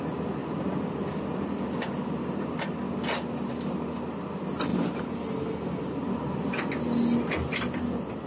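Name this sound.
excavator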